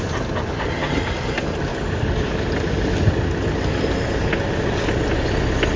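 Motorhome engine and road noise heard from inside the cab as it drives off slowly: a steady low rumble that grows a little louder, with a few light ticks and one short knock about halfway through.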